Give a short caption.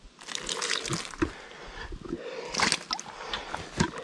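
Irregular crunching and rustling of dry leaves and sticks underfoot.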